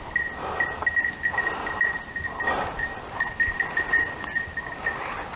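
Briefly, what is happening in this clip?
Footsteps and rustling through dead bracken and heather, with the high, jingling tinkle of a setter's collar bell as the dog works the cover nearby.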